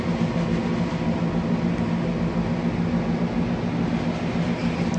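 Steady low mechanical hum, a few even tones held without change, like an appliance or motor running in the room. A brief voice-like sound comes near the end.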